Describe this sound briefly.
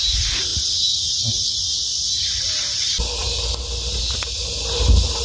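A steady, hiss-like high-pitched chorus of insects on a summer evening by a pond.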